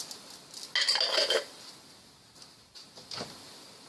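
Metal spoon clinking against a saucepan and kitchenware: one sharp clink right at the start, then a short run of clinks about a second in.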